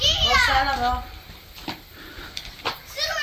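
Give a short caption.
Young children's voices talking and calling out in short, high-pitched phrases.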